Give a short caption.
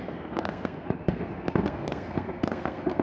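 Many New Year fireworks and firecrackers going off across the city in a dense, continuous run of bangs and crackles, with a few whistles falling in pitch.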